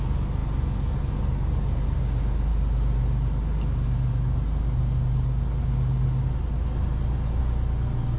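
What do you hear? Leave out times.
Mercedes-Benz Actros truck's diesel engine running steadily while driving, heard from inside the cab as a steady low drone.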